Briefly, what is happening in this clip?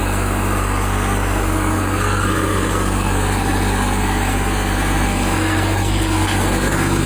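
Small gasoline engine of a Vermeer trencher running steadily as the machine is driven up onto a trailer deck.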